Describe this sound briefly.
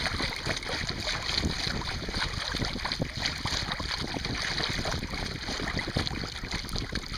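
Wind buffeting a deck-mounted microphone over choppy water.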